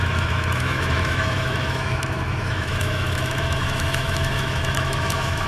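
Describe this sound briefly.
Snowmobile engine running steadily under way.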